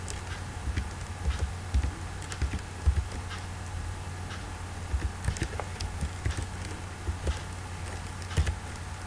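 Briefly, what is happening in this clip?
Keystrokes on a computer keyboard as an activation code is typed in one character at a time: irregular, unhurried clicks with uneven gaps, over a low steady hum.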